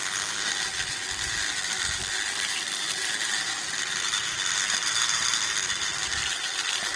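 Sky bicycle running along its overhead steel cable: a steady mechanical whir of the pedalled drive and pulleys, with a few low rumbles of wind on the microphone.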